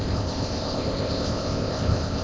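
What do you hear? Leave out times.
John Deere 850K crawler dozer's diesel engine running steadily at idle.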